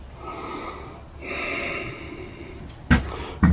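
Two faint breaths close to the microphone. A single sharp knock follows about three seconds in, and a man starts speaking right at the end.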